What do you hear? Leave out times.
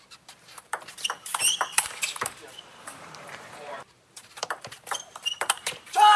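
Table tennis ball clicking off bats and table in quick, sharp hits during a rally, in two bursts.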